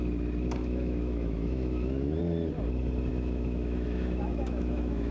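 Motorcycle engine idling steadily, with a brief blip of the throttle about two seconds in.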